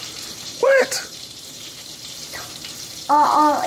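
A steady hiss, over which a young child makes one short, high-pitched vocal sound about a second in, then starts talking near the end.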